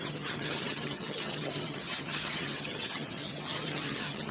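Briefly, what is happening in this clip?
Wet red dirt being squeezed and crumbled by hand in a basin of muddy water: continuous squelching and sloshing, with scattered small wet clicks and drips.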